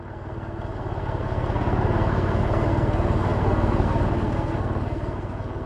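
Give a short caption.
Small vintage tractor engine running with a rapid, even firing beat as the tractor drives off down a track.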